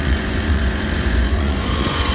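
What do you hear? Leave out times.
Honda GX35 35cc single-cylinder four-stroke outboard engine running steadily at low, no-wake cruising throttle, pushing a small pontoon boat.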